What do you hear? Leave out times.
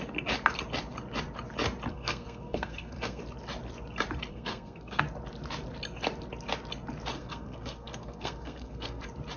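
Someone eating instant ramen.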